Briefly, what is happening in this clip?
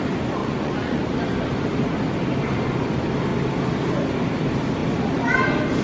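Supermarket background noise.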